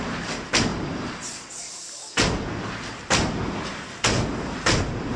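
A step team stepping in unison: six hard stomps and claps at an uneven beat, each ringing on briefly in the hall.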